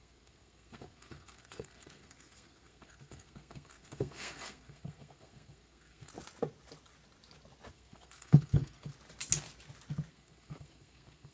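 Ferret playing with a feather teaser toy on carpet: irregular scuffling and pouncing, with light jingling that comes and goes. The loudest thumps come about eight and a half seconds in.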